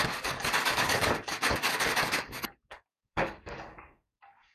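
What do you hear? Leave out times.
Handsaw cutting through a roll of fiberglass wall-covering, in quick back-and-forth strokes with two brief pauses.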